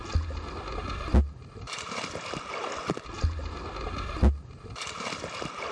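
Pool water splashing and churning under a swimmer's strokes, with a dull low thump twice, each followed by a short break in the sound.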